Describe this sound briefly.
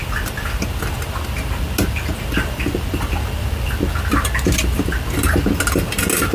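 Light handling clatter of computer hardware: scattered clicks, taps and rustles as small parts and a metal CPU heatsink are picked up and set down on the desk.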